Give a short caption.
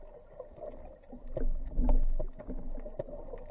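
Underwater sound picked up by a diving camera: a steady hum with water swishing past in irregular surges and scattered sharp clicks.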